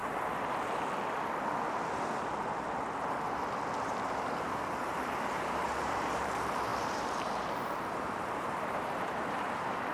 Ленинский пр-т., Москва, Россия - Near Leninsky Prospekt
Near Leninsky Prospekt. I recorded what was happening around me. Mostly you can hear the sound of passing cars. The evening of January 27, 2020. The sound was recorded on a voice recorder.
Москва, Центральный федеральный округ, Россия, 27 January